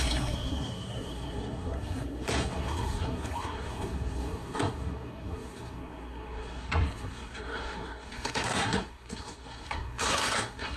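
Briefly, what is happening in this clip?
Irregular clicks and clatter of kitchen items being handled and set down while cleaning.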